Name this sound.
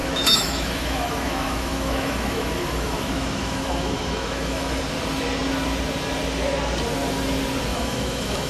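machinery hum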